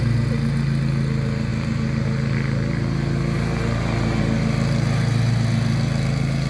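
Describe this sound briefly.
Toro zero-turn riding mower's engine running steadily under load as it cuts grass, with a slight rise and fall in level as the mower turns.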